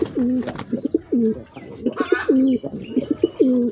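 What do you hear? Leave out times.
Several Giribaz pigeons cooing over and over, overlapping low coos.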